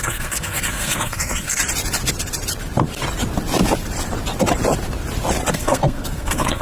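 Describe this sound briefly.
Gloved hands pressing and smoothing wet cement mortar on a sculpture, with irregular scraping, rubbing and soft knocks.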